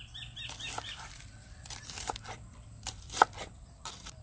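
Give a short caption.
Chef's knife chopping garlic cloves and green onions on a wooden cutting board.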